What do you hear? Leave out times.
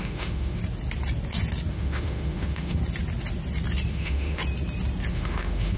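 Slime being kneaded, squeezed and stretched by hand, giving faint sticky clicks, crackles and small pops at irregular intervals, with a few louder snaps scattered through.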